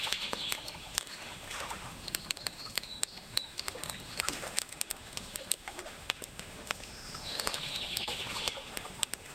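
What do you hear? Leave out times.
Campfire crackling with frequent sharp pops over the steady rush of river water.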